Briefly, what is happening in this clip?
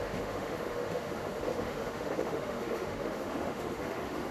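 Steady bubbling and trickling water from aquarium filters and air stones, with a low steady pump hum underneath.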